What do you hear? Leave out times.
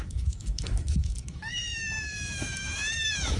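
One-month-old kittens meowing several times, high-pitched calls that rise and fall.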